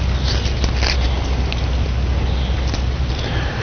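A steady low background hum with a few faint, short rustles and clicks from cut dahlia stems and leaves being handled.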